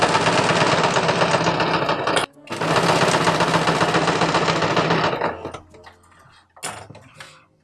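Electric sewing machine running fast as it stitches a seam, in two runs with a short stop about two seconds in. It stops about five seconds in, and a few light clicks follow.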